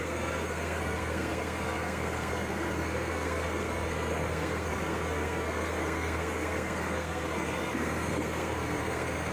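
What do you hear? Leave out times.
Boat engine running steadily underway, a constant low hum.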